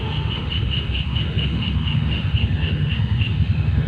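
An insect chirping in a quick even series of short high notes, about four to five a second, slowing slightly and stopping near the end. Under it, a steady low rumble of wind on the microphone.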